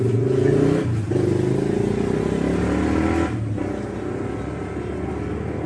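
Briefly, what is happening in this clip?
A motor vehicle's engine running with a steady low hum.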